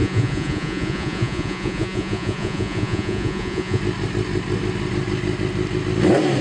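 Benelli TNT600's inline-four engine idling steadily through an Akrapovič half-system exhaust, with one short throttle blip near the end.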